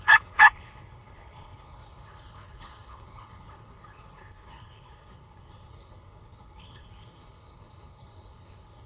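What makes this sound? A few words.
turkey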